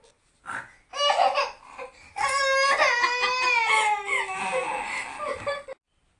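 A toddler's high-pitched voice: a short outburst, then one long call that slowly falls in pitch, cut off suddenly about six seconds in.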